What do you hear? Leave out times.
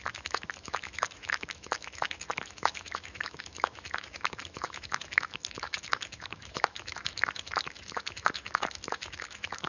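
European hedgehog foraging in grass, a rapid, irregular crackle of small crunches and rustles as it chews and noses through the vegetation.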